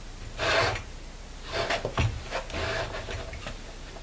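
Blue plastic-cased LiFePO4 battery cells sliding and scraping on a wooden bench as they are turned by hand, with a few light clicks and a knock about two seconds in.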